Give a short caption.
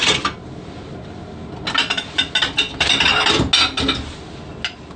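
Scattered clinks and knocks of a metal pot and a small dish against a stainless steel sink while rice is washed by hand in the pot.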